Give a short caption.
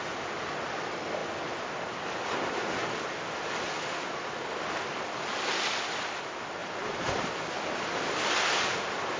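Storm-surge sea waves breaking against a stone sea wall and over concrete steps, a steady rush of surf with water splashing and pouring back off the steps.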